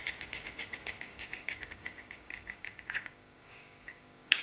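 Black plastic pump on a glass bottle of Morphe Filter Effect foundation pressed over and over, a quick run of faint clicks about six a second for some three seconds as the new pump is primed, then one sharper click near the end.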